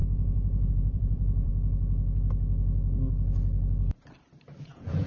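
Steady low drone of a car heard from inside the cabin, cutting off abruptly about three and a half seconds in.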